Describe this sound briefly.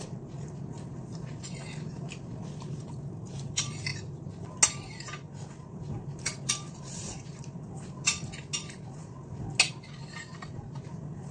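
Metal fork scraping and tapping on a plate, gathering up the last crumbs: a string of irregular scrapes and clicks, with a few sharper clinks standing out.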